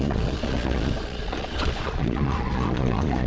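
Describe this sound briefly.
Wind rushing and buffeting over the microphone of a moving mountain biker's camera, with irregular knocks and rattles from the bike going over rough ground.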